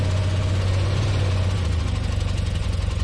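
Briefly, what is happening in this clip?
A Grove Stevedore mobile crane's Onan propane engine running steadily while the crane hoists a heavy load. Its speed dips and recovers several times.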